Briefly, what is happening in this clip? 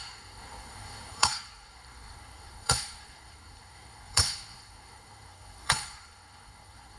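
Long-handled hammer striking a steel wedge driven into a log.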